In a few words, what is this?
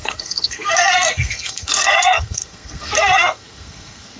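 goat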